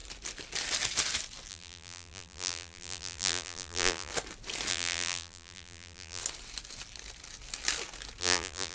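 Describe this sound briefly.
Foil wrappers of Donruss Optic baseball card packs crinkling and tearing as the packs are ripped open and handled, in irregular bursts with short quieter gaps.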